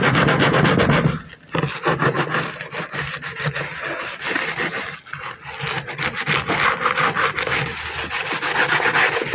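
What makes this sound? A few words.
cloth wiping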